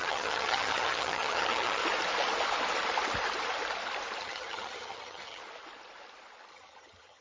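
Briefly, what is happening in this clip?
Steady rush of flowing, splashing water, like a stream or fountain.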